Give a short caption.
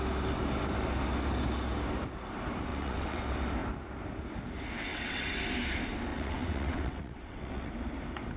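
A passing train: the diesel engine of a Class 43 HST power car rumbles low and steadily as the train rolls slowly round a curve.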